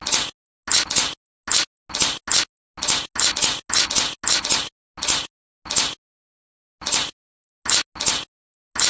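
Small neodymium magnet balls snapping one by one onto a flat panel of magnet balls: about twenty sharp clicks at an uneven pace, some in quick pairs, with a pause of about a second past the middle.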